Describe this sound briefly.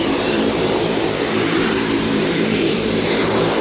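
Propeller aircraft's piston engine running steadily in flight, a droning hum of low tones over a rush of propeller noise.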